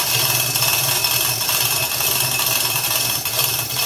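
Manual chain hoist being hand-pulled, its chain rattling and clicking steadily through the hoist as it lifts an engine out of the engine bay.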